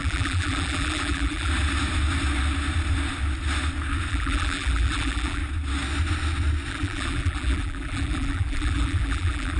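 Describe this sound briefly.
Wind buffeting a helmet-mounted action camera's microphone with a heavy low rumble, mixed with the mountain bike's tyres and frame rattling over loose rock.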